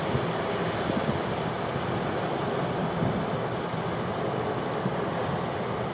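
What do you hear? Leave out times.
Steady rushing noise of wind on the microphone over moving river water, slowly fading.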